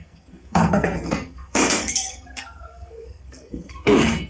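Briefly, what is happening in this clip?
A handful of sharp knocks and clatters at irregular intervals.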